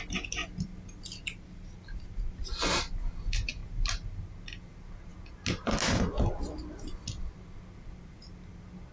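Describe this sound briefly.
Small clicks and taps of a precision screwdriver and tweezers against the parts and screws of an opened smartphone.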